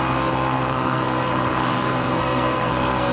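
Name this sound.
snowmobile engine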